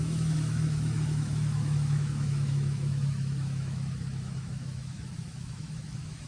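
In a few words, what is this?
vehicle engine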